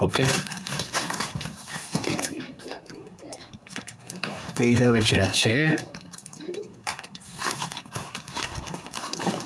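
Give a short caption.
Plastic fish-shipping bags and a foam insulation liner crinkling and rustling on and off as hands press and arrange them inside a cardboard carton.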